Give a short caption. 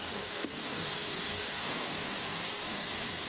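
Fiber laser cutting machine cutting sheet steel.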